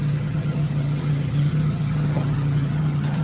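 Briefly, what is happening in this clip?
Ramrod 750A mini skid loader's engine running steadily while the machine is driven with a loaded bucket, its level dipping a little at times.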